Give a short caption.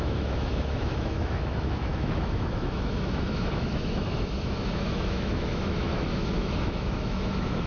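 Yamaha Sniper 150's single-cylinder four-stroke engine running at a steady cruising speed under a loud, even rush of wind on the microphone.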